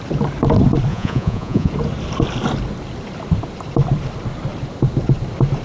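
Irregular light clicks and knocks of hands working a herring bait and its line onto a slip rig's hooks aboard a kayak, a small cluster about half a second in and single knocks scattered after.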